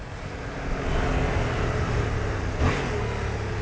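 Yamaha MT-07's parallel-twin engine running on its stock exhaust under way, mixed with wind and road noise. It grows louder about a second in as the bike pulls, then holds steady.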